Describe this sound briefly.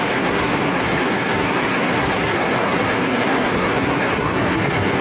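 Steady machinery noise of a peanut butter processing line running in a factory hall, with a faint high whine held throughout.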